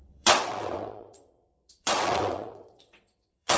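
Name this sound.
pistol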